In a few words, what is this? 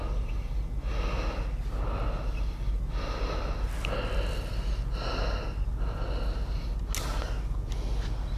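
breathing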